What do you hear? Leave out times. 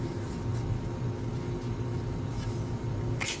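1990 Fleer baseball cards handled in a stack: a few short papery rustles and taps as cards slide and are turned over.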